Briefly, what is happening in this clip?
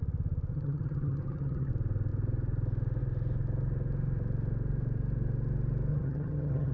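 Royal Enfield Classic 350's single-cylinder engine pulling steadily under load as the motorcycle climbs a lane, heard from the rider's seat.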